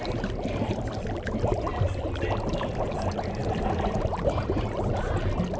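Running water, pouring steadily without a break.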